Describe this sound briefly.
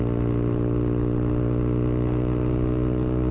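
TVS Apache RTR 200 4V single-cylinder engine through a free-flowing aftermarket full-system exhaust, held on the rev limiter. It runs loud at one steady, unchanging pitch.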